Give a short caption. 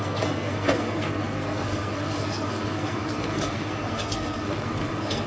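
Seasoned water simmering in a frying pan under a heap of raw vegetables, with a steady low hum beneath it and a few light clicks.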